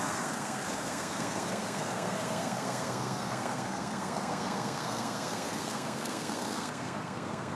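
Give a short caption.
Steady hiss of road traffic, car tyres running on a wet, snow-covered road.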